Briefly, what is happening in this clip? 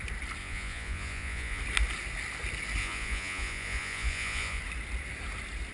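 Eddyline Raven sea kayak paddled through choppy, wind-driven waves.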